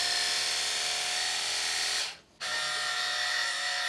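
Cordless pressure washer's pump motor running with a steady whine under the hiss of its wide fan spray. It cuts out for a moment a little over two seconds in and then starts again.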